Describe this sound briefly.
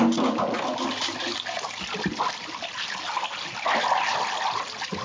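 Water sloshing and splashing in a metal basin as hands scrub and rinse pieces of cut fish, with a hose running water into it.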